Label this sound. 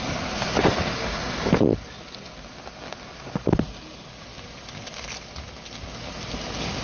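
frying food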